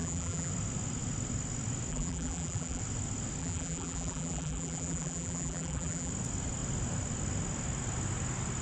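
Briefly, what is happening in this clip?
Steady, high-pitched insect chorus of crickets trilling without a break, over a low outdoor rumble.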